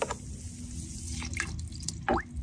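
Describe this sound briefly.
Muriatic acid fizzing as it eats the crust off a scallop shell.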